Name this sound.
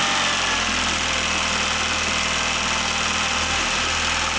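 outboard motor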